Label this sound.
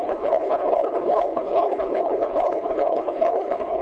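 fetal heartbeat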